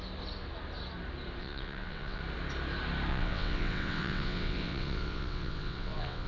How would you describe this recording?
In the street, Birds singing, Traffic Sound, Market, Garbage truck